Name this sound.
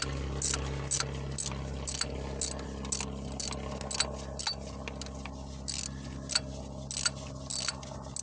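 ratchet wrench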